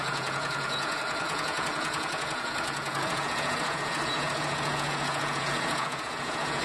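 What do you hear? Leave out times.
Electric sewing machine stitching a seam across a fabric bag strap, running steadily with a fast, even patter of needle strokes and a low motor hum.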